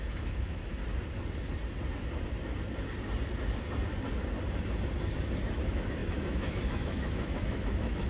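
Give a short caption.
Freight cars of a passing train rolling by: a steady rumble of steel wheels on the rails.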